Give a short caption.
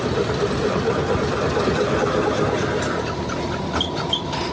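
Crankshaft machining equipment working metal.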